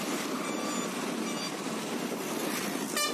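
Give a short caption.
Road traffic heard from a moving motorcycle: a steady rush of wind and road noise, with vehicle horns honking.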